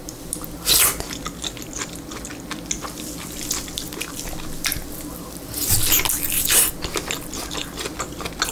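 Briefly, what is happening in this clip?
Close-miked eating sounds.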